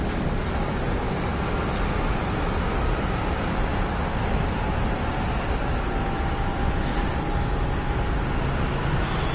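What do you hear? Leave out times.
City street traffic.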